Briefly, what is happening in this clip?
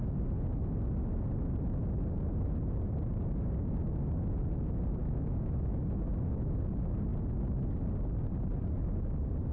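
A NITRA 22 race boat's V8 engine running steadily at speed, heard onboard as a constant deep roar mixed with wind on the microphone.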